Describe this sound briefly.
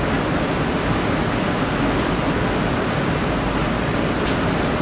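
Steady, even hiss of room tone and recording noise.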